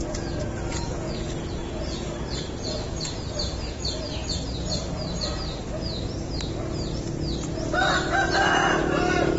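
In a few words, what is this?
rooster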